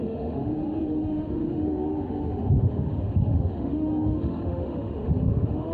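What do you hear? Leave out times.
A steady engine drone.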